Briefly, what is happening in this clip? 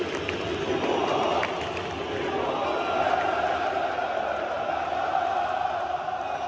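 Packed football stadium crowd chanting and singing in unison, a dense mass of voices.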